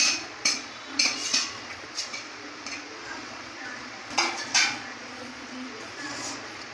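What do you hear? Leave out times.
A metal spoon scraping and knocking against a steel plate and the rim of a metal cooking pot.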